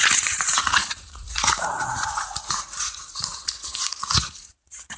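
A manila mailing envelope being handled and torn open: paper rustling, crinkling and tearing on and off, with small clicks.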